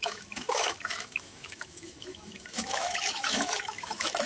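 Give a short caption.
A dry sand slab crumbled by hand over a basin of water. Grains and crumbs trickle and patter into the water amid many irregular small crunches.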